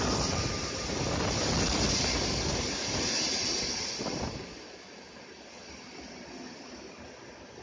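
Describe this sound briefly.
A Siemens Taurus electric locomotive hauling passenger coaches runs into the platform.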